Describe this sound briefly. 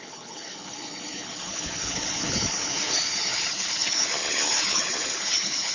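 KingTech K-260G5 model jet turbine spooling up.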